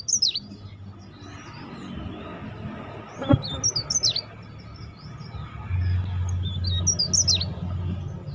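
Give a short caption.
A caged tralis songbird singing.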